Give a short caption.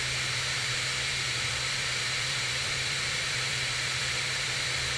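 Cirrus SR22's six-cylinder piston engine and propeller droning steadily in flight, with an even hiss of rushing air over it.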